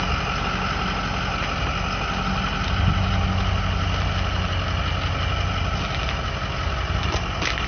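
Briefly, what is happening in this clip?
Ford F450 Super Duty bucket truck's engine idling steadily while the Terex aerial boom is raised, with a few sharp clicks.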